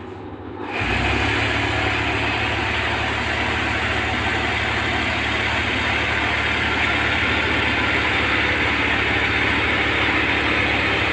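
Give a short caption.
Steady hum of a running motor, with a constant low drone and hiss.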